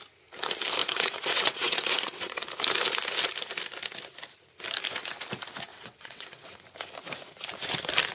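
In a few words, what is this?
moss bag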